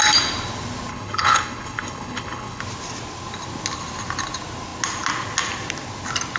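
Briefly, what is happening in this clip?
Light metallic clicks and taps of new brake pads and the pad pin being fitted by hand into a motorcycle's rear brake caliper.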